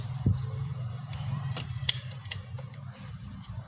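Sharp plastic clicks and taps as an LED headlight bulb and its rubber seal are pushed into a motorcycle's plastic headlight housing by hand, over a steady low hum.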